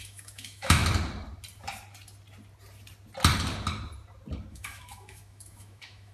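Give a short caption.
A glass door knocking and rattling in its frame as a French bulldog pushes at it, trying to open it.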